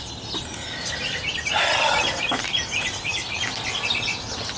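Birds chirping in the background in short repeated calls, with one brief harsh burst of noise about two seconds in.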